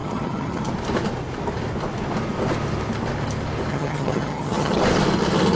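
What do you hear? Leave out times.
Interior of a moving 2010 NABI 40-SFW transit bus: its Cummins ISL9 diesel engine running under way with steady road noise and a faint whine.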